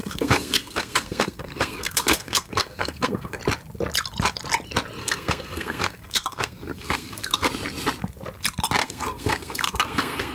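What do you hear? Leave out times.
Close-miked biting and chewing of a peeled whole lemon.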